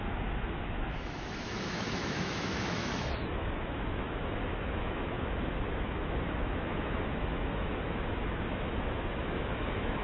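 Flash-flood water, thick with mud, rushing steadily down a sandstone canyon and pouring over the rock ledges.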